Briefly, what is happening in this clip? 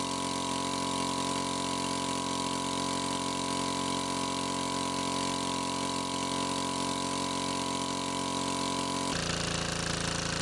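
Small engine-driven water pump running steadily at full throttle, with the hiss of its discharge spraying water; the tone changes abruptly a few times.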